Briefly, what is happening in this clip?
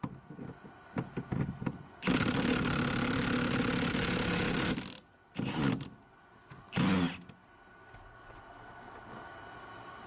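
Impact wrench hammering on a cab body mount bolt in bursts: a string of short bursts.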